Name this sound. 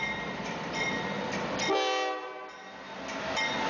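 train horn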